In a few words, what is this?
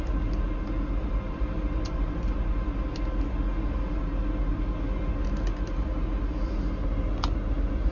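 train interior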